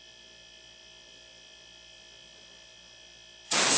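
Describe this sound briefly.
Low, steady hum of a refrigerator compressor running.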